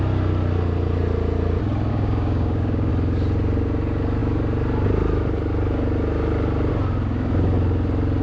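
ATV engine running steadily as the four-wheeler is ridden along a trail. The engine note shifts slightly about one and a half seconds in and again near the end.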